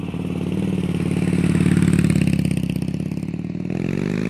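Harley-Davidson Night Train's 88-cubic-inch Twin Cam V-twin running through a D&D 2-into-1 exhaust. It gets louder through the middle and rises in pitch with a rev near the end.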